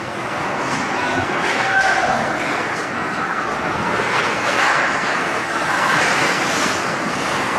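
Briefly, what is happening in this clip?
Ice hockey play in a rink: skates scraping the ice, sticks and puck clacking, and voices calling out.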